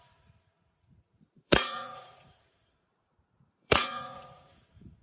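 9mm pistol-caliber carbine fired twice, about two seconds apart, each shot met at once by a steel target plate ringing out and fading over most of a second. The ring of the shot before fades out at the start.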